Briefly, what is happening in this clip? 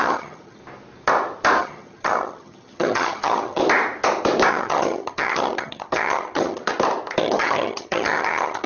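A small group's slow hand clap.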